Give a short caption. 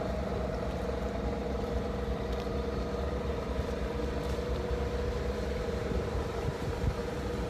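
Moored fishing boat's engine idling, a steady low drone, with a few light clicks over it.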